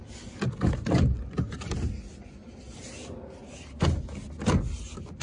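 Hands knocking and rubbing against the plastic inner door trim of an SUV: a cluster of sharp knocks and scrapes in the first second or so, a quieter stretch of light rubbing, then a few more knocks near the end.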